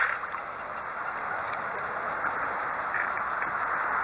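Water gurgling and lapping against a small boat's hull, a steady hiss with a few faint ticks.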